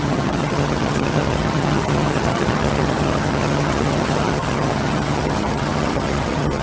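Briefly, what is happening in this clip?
Heavy rain falling steadily.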